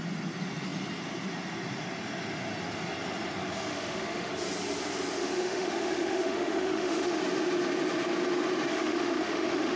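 Class 158 diesel multiple unit approaching along the platform: a steady diesel drone with wheel noise, growing louder as it draws alongside.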